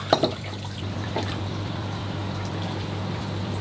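Water running and trickling steadily across a flooded basement floor, let out while a pond's bottom-drain purge ball valve was changed under full pressure. A steady low hum runs underneath, and two sharp knocks come near the start.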